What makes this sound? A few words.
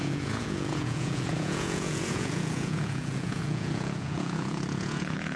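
motorcycle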